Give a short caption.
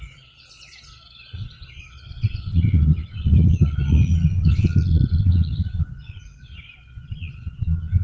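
Dawn chorus of many songbirds chirping and trilling, with a low rumble that swells and fades irregularly.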